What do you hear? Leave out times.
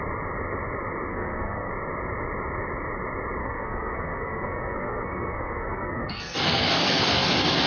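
Steady rush of a waterfall plunging into a pool, slowed down with the slow-motion footage so it sounds deep and muffled.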